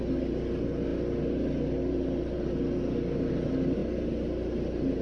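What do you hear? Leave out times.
Mini bike's small engine running at a steady speed, without breaks.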